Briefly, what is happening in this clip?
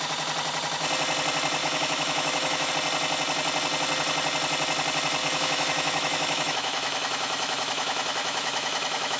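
Small GT03 Stirling hot-air engine with a glass displacer cylinder running fast, its flywheel driving a small DC generator by a rubber belt: a steady whir with a rapid, even mechanical ticking.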